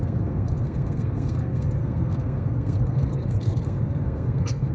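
Steady low drone of an airliner cabin in flight: engine and airflow noise, with light clinks from a service trolley scattered through it.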